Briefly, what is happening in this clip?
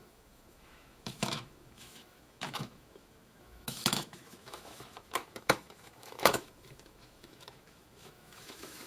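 Hands handling small plastic car key parts: scattered clicks, snaps and knocks of the remote's shell and a flip-key housing being fitted and pried, with a stretch of plastic rustling and a few louder knocks.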